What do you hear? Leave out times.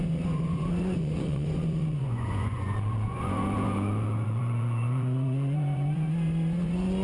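Supercharged Acura RSX Type S 2.0-litre four-cylinder engine, heard from the hood, revving up and down hard as the car is driven through an autocross course. The Jackson Racing supercharger whines along with the revs, and the tires squeal through the turns.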